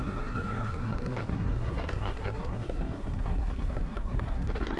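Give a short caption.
Wind buffeting the action camera's microphone during a ride, over the Kawasaki Ninja RR 150's two-stroke single-cylinder engine running at road speed, its pitch drifting slightly up and down.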